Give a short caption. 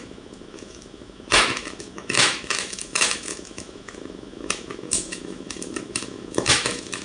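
Open flame burning in a glass bowl, crackling and popping in irregular sharp snaps.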